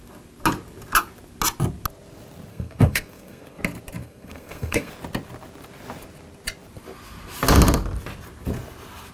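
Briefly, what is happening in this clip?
Scattered small clicks and knocks of a BMW E90 sunroof sunshade and its plastic slides shifting in the roof track as the panel is worked loose by hand.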